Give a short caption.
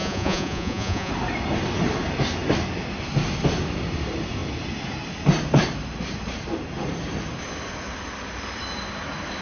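Freight train running past on the rails, wheels clacking over rail joints.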